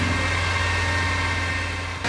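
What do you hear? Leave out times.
Turbocharged 2.5-litre flat-four of a Subaru Legacy GT running full-throttle pulls on a chassis dyno during tuning.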